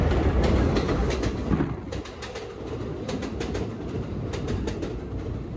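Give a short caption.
R179 subway train running on elevated track into the station.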